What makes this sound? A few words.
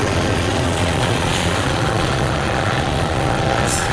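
freight train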